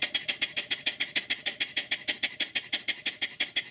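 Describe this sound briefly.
Stuart Models 5A model steam engine running steadily.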